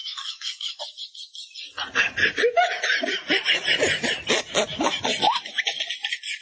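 Laughter in quick pulses, thin and high at first, swelling about two seconds in into fuller, lower laughing that fades back near the end.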